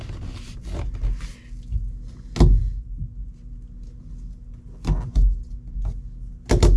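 Hands pressing and smoothing the glued vinyl covering onto a car's package tray: rubbing and rustling of the material, with a few sharp knocks against the board and body, the loudest about two and a half seconds in and again near the end.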